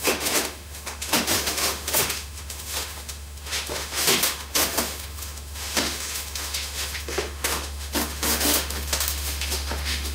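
Cardboard box and packaging being handled and opened: scattered rustles, scrapes and light knocks, over a steady low hum.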